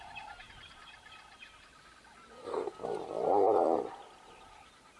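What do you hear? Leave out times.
Spotted hyenas calling at a kill.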